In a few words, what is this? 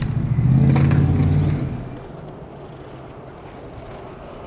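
skateboard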